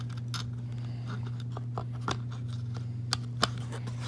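Sharp clicks and taps of hard prop parts being handled as a cosplay gauntlet's pieces are fitted together, the two loudest close together near the end, over a steady low hum.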